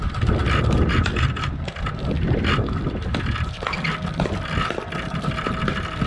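Pickleball paddles striking a hard plastic pickleball in a fast doubles rally: a series of sharp pops roughly a second apart, closer together around the middle, over a low steady rumble.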